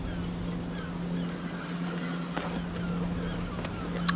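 A boat engine running steadily in the harbour, a constant low drone, over wind rumble on the microphone. A few sharp clicks come about four seconds in.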